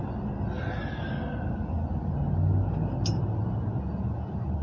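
Steady low mechanical hum, with a short rustle about a second in and a single sharp click a little after three seconds in.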